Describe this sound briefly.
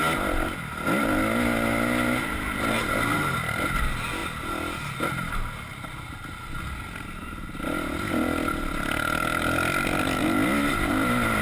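Dirt bike engine heard from on board, repeatedly revving up and backing off as the bike accelerates and slows around the track.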